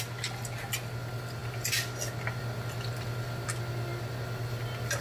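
A man drinking water from a large glass jar: faint swallows and small clicks of the glass, over a steady low hum.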